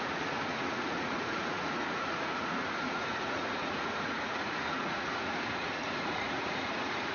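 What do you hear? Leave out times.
A long loaded freight train of open wagons rolling slowly past on jointed track, wheels and wagons clattering steadily with a faint wheel squeal.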